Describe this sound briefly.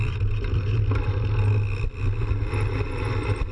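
Mountain bike rolling fast over a dirt trail: a steady low rumble of wind on a bike-mounted camera microphone, with tyre noise and scattered small rattles and knocks as the bike goes over bumps.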